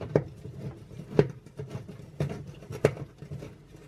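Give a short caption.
Irregular light clicks and taps of hands working small screws and a screwdriver against the fan element and back panel inside an oven cavity.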